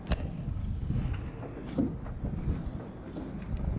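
A crab-pot line being hauled in hand over hand over the side of a small aluminum boat, with wind rumbling on the microphone. A few sharp knocks sound through it, the loudest about two seconds in.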